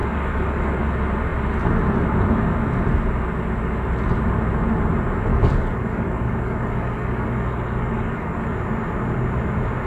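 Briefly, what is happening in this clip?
Steady in-cabin road noise of a Hyundai Avante AD (Elantra) at expressway speed: tyre and wind rush over a low, even engine hum.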